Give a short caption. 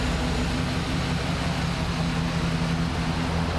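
Chevrolet 5.3-litre V8 in a 2011 Silverado 1500 running with a steady low hum while the truck is reversed out of the bay.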